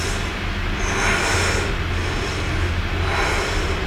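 A woman breathing slowly and audibly, with a couple of long breaths over a steady low hum.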